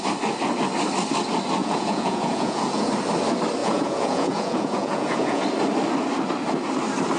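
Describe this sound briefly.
Steam locomotive working a train: a rapid, even beat of exhaust chuffs over a hiss of escaping steam, growing louder as it comes closer.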